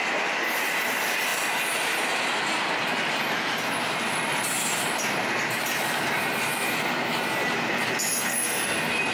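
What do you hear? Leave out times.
Double-stack intermodal freight cars rolling past on steel rails: a steady rumble and rattle of wheels on track, with brief high-pitched wheel squeals and clanks at intervals.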